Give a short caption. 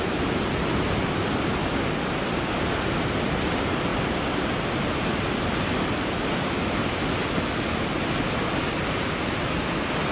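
Large waterfall plunging into its pool, a loud, steady rush of falling water and spray with no let-up.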